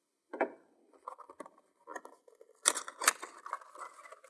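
Handling noise: clicks, knocks and rustling as a small box and hard plastic drone parts are picked up and moved in a foam-lined case. There is one knock about half a second in, a louder pair of clicks near three seconds, and rustling and scraping to the end.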